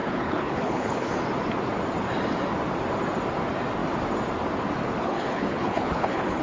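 A steady, even rushing noise, with a few faint short clucks near the end.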